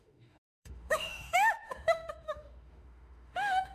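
The tail of a cat's meow falling in pitch, then after a brief gap a person laughing in short high-pitched bursts.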